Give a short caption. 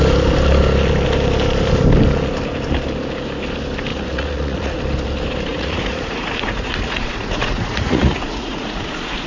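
Wind rushing over the microphone of a camera on a moving mountain bike, with a steady hum underneath.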